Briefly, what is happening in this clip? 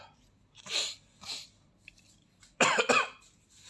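A person coughing a few times.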